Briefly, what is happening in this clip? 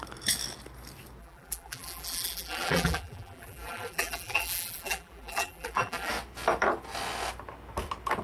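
Clinks, taps and rattles of metal and ceramic coffee gear being handled: cups, dosing cup and a manual espresso grinder.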